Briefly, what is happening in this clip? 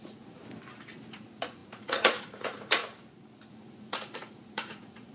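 Hard plastic clicks and clatters at irregular intervals.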